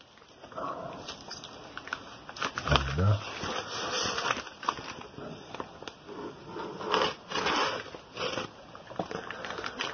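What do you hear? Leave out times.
Scissors cutting open a taped cardboard parcel: irregular snips and scrapes of the blades through cardboard and packing tape as the flap is pulled apart.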